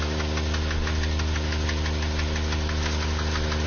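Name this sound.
harvester engine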